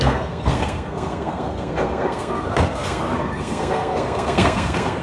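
Bowling ball rolling down a wooden lane with a low rumble, then crashing into the pins near the end for a strike.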